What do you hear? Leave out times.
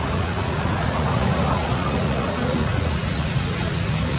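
Insects droning steadily in the trees: a continuous high-pitched trill that holds one pitch throughout, over a low, steady rumble.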